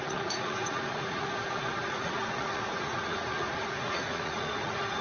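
Steady hum of running machinery in a machine shop, with a couple of light clicks about half a second in.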